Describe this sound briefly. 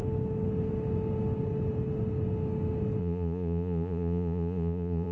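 Jet airliner cabin noise during the descent to land.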